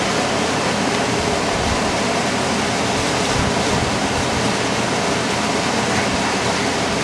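Window air conditioner running: a steady, even noise that holds at one level throughout.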